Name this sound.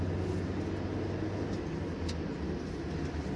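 car interior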